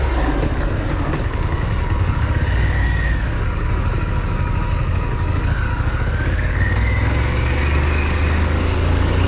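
Harley-Davidson Pan America's 1250 V-twin engine running under way off-road, over a steady low rumble; its pitch rises and falls twice as the throttle is opened and eased.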